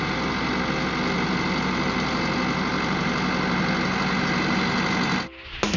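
Tractor engine running steadily while pulling a boom field sprayer. It cuts off suddenly near the end, and a few sharp hits of a title sting follow.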